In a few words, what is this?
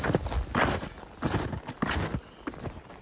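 footsteps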